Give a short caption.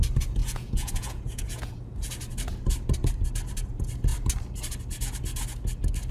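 Felt-tip marker writing on paper: a quick run of short scratchy strokes as letters and symbols are written out, over a steady low hum.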